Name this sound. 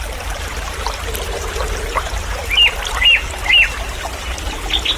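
knocking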